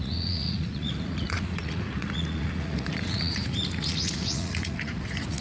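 Birds calling in short high chirps, three times, over a steady low rumble. Scattered sharp clicks from a cat crunching dry kibble close by.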